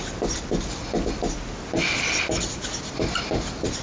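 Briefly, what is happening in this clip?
Marker writing on a whiteboard: a quick, irregular run of short strokes and taps, with a couple of brief squeaks from the marker tip.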